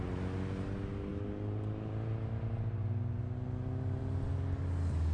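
A car engine under hard acceleration, its pitch climbing steadily and without a break for about five seconds over a low, steady rumble.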